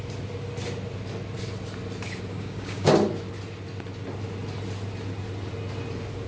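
Workshop machinery humming steadily, with one loud knock about two and a half seconds in and a few lighter clicks.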